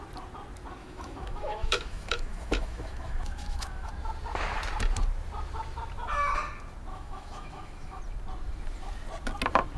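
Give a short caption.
Domestic hens clucking repeatedly in the background, with a few sharp clicks and scrapes of a knife and utensils against a plate.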